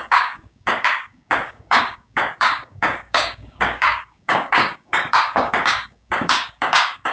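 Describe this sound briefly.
Table tennis rally.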